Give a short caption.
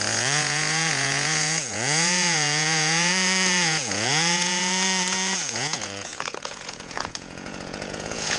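Chainsaw cutting ash wood: it idles.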